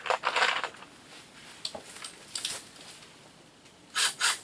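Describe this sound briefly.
Ryobi cordless driver driving screws into a wooden shelf frame in several short runs.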